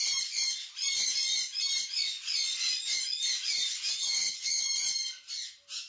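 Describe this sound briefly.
A flock of small caged aviary birds chirping and squawking in a dense, continuous chatter.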